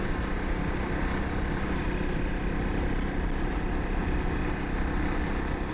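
Off-road motorcycle engine running steadily while cruising, mixed with a heavy, even rush of wind and road noise on the handlebar-mounted microphone.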